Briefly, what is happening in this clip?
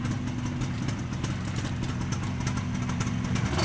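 Yamaha RD250LC two-stroke twin motorcycle engine, stationary.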